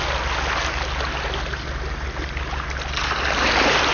pier, Novigrad, Croatia - eavesdropping: waves slither
waves slither on pier